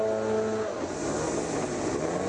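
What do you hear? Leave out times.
Small two-stroke engine of a gas backpack leaf blower running at high speed with a rushing air hiss.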